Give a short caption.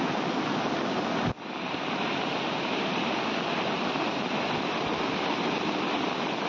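Fast-flowing floodwater rushing and churning through rapids and waves, a loud steady noise.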